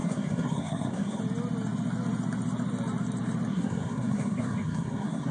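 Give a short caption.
Off-road mud-bog rig's engine idling steadily while the rig sits stuck in the mud pit. Crowd voices chatter over it.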